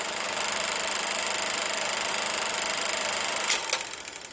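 Film projector running with a steady whirring clatter, with one short beep just after the start ending a countdown. Two sharp clicks come about three and a half seconds in, then the clatter fades away.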